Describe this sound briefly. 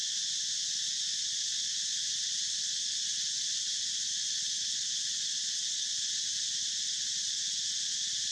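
A loud, steady chorus of insects: a high buzzing drone that does not change or break.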